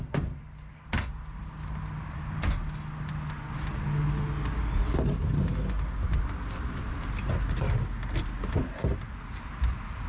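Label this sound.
plywood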